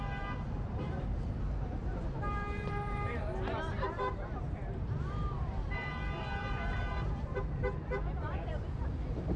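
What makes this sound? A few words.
car horn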